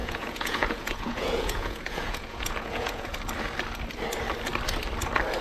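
Trek Supercaliber full-suspension mountain bike climbing slowly on a dry, stony trail in its lowest gear: steady tyre crunch with frequent small clicks and knocks from stones and the bike's parts, heard from a chest-mounted action camera. The rider breathes hard about every second and a half.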